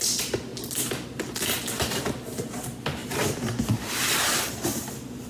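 Cardboard air fryer box being opened by hand: flaps and a cardboard insert scraping, clicking and rustling, with a longer sliding rustle about four seconds in.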